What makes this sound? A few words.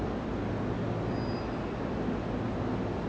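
station ambience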